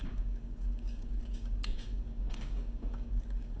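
A few light, separate clicks and snaps of small parts being handled and seated on an iPhone 6S test dock. A steady electrical hum from the bench equipment runs underneath.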